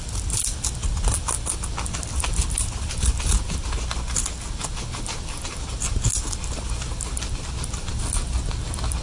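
Guinea pigs biting and chewing raw carrot: an irregular run of crisp crunches, the sharpest about half a second in and again about six seconds in.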